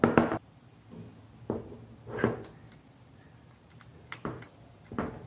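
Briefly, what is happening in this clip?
Handling noise from wiring: a run of plastic knocks, taps and rattles as a plug-in relay and its socket are handled and a wire is fitted to a terminal.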